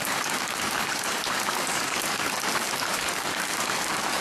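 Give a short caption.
Steady rain pattering, a dense hiss full of small drop ticks.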